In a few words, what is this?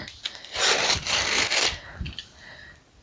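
box cutter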